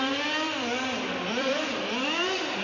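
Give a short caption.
Kyosho FW-05R nitro RC car's small glow engine revving up and down over and over as the car is driven and drifted, in an underground car park.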